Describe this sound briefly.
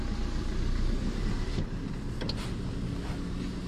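Car engine running, heard from inside the cabin as the car pulls away.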